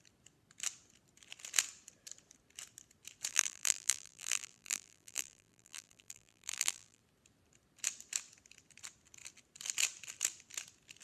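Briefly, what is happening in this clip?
Plastic 3x3 Rubik's cube being turned fast in a speed solve: quick runs of clicking and clacking as the layers turn, in bursts with short pauses between.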